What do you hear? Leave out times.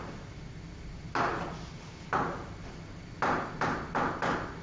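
Chalk tapping and knocking against a blackboard while writing numbers, about eight sharp taps at an uneven pace.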